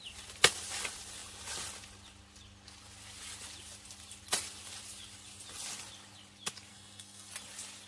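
Three sharp knocks a few seconds apart, with rustling in between, over a faint steady hum.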